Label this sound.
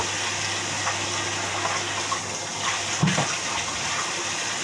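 water tap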